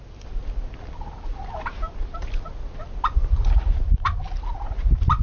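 Turkey calling: a run of short, sharp calls about one a second, with softer calls between them. A low rumble runs underneath from about three seconds in.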